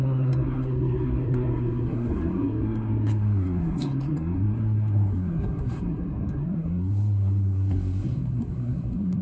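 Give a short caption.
Toyota Supra's twin-turbo 2JZ-GTE inline-six heard from inside the cabin, running at a steady engine note while cruising.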